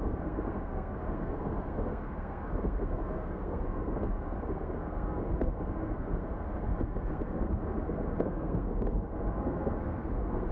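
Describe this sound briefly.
A car engine running steadily at constant speed: an even low rumble that neither rises nor falls.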